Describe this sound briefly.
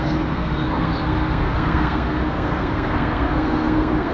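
Diesel-electric freight locomotives at the head of a loaded grain train, approaching with their engines running with a steady, unchanging note.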